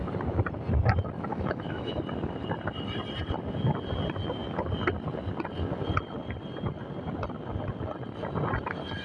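Moving vehicle's road and wind noise on a mountain road, an even rumble and hiss with scattered short clicks and rattles. A thin, steady high tone joins about one and a half seconds in.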